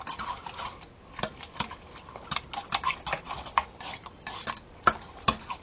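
A metal spoon stirring thick, wet ground bonefish paste in a stainless steel bowl, with irregular clinks and scrapes against the bowl, two or three a second.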